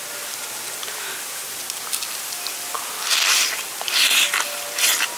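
Slurping a raw oyster with its vegetable and chilli-sauce topping off a spoon and the half shell: three loud, wet slurps in the second half, with a sharp click near the end.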